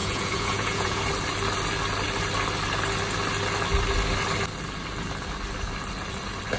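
Small stuffed doves frying in hot oil in a pan, a steady sizzle that drops suddenly to a quieter level a little past halfway.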